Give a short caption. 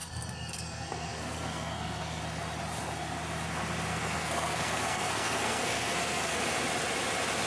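Ignition key clicking and keys jangling.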